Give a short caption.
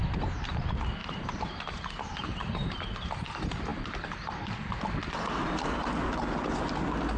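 Hooves of two horses walking on asphalt pavement.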